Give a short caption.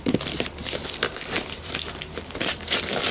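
Paper gift wrapping being torn and crumpled by hand as a present is unwrapped.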